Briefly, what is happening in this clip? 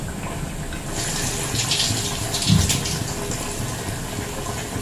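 Hot oil sizzling steadily in a wok around a battered, coated piece deep-frying.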